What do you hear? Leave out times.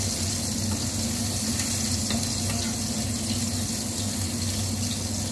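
Sliced garlic and chilli frying in hot olive oil in a pan: a steady, even sizzle that holds throughout.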